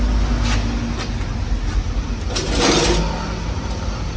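Airman PDW280 welding generator's diesel engine running steadily, with a brief hiss about three seconds in.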